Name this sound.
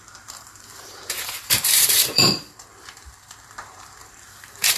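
pizza cutter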